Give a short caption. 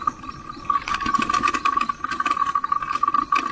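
Bicycle rattling and clicking as it rolls along the road, the clicks coming irregularly, over a steady high-pitched whine.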